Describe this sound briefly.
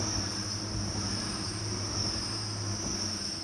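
Grand Central Class 180 diesel multiple unit passing through at speed.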